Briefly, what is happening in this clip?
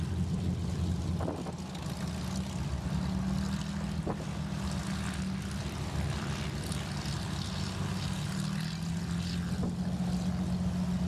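F-86 Sabre jet fighter's engine heard in flight during an aerobatic display: loud, continuous jet noise with a low drone that shifts slightly in pitch as the aircraft manoeuvres.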